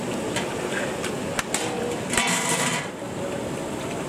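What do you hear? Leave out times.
A metal ladle clinking and scraping against a large aluminium cooking pot and a wok of hot oil: a few sharp strikes.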